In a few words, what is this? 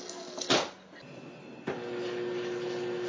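refrigerator water dispenser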